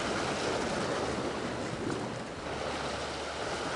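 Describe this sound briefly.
Sea surf washing and breaking against a rocky shore, a steady noisy wash that swells and eases, with some wind on the microphone.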